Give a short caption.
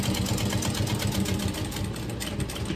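Juki 8700 industrial flat-bed lockstitch sewing machine stitching leather.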